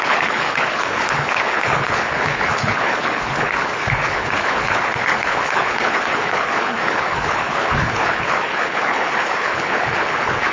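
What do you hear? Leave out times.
Audience applauding.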